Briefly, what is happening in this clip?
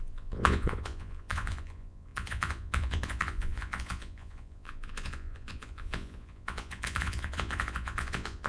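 Typing on a computer keyboard.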